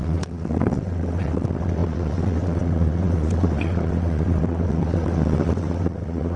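Wind rushing over the microphone aboard a moving boat, over the boat engine's steady low drone.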